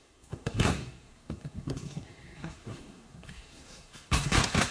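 Handling noises: a sharp knock a little under a second in, scattered light clicks and rustles, then a louder burst of rustling clatter near the end.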